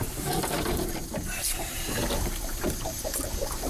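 Boat motor running steadily at trolling speed, with scattered small clicks and knocks as a crappie is unhooked from a crankbait with pliers; one sharp click about halfway through.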